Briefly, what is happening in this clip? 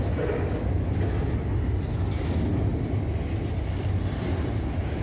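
Freight train of covered grain hopper wagons rolling past at close range: a steady rumble of steel wheels on the rails with clickety-clack over the rail joints.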